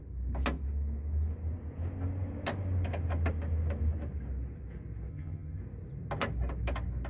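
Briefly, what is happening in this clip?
Wrench working a bolt inside a car door near the latch: bursts of quick metal clicks and taps, coming several times, over a low background rumble.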